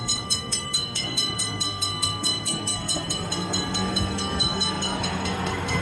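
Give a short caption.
Railroad crossing signal bell ringing in fast, even strokes while the crossing is active.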